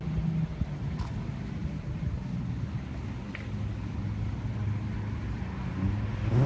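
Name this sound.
car engine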